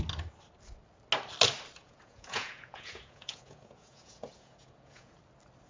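Plastic packaging crinkling in a few short rustles, the loudest about one and a half seconds in. It dies away in the last couple of seconds.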